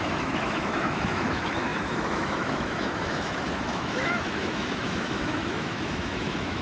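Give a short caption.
Outdoor fountain jets splashing into a pool: a steady rushing hiss of falling water.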